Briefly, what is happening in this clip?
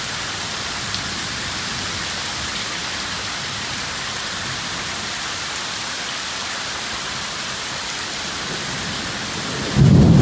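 Heavy rain falling steadily in a thunderstorm.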